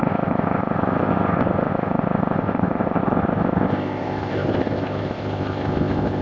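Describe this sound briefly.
A boat's inboard engine running steadily at cruising speed, heard close up from on board.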